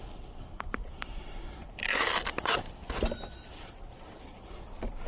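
A folded fabric-cased 120 W solar panel being handled and opened. Scattered clicks and taps, a burst of scraping rustle about one and a half seconds in, then a sharp knock, followed by quieter handling noise.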